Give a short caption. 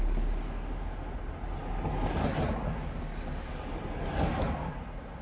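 Car driving in city traffic.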